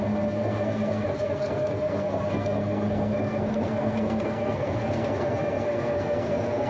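Vintage Porto heritage tram, with largely original trucks and electrical equipment, running along street track, heard from inside the car: a loud, steady hum with several held tones over the rumble of the wheels on the rails.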